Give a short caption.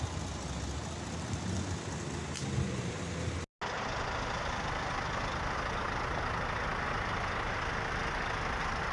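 Heavy prime-mover trucks' diesel engines running, heard in three clips with abrupt cuts between them.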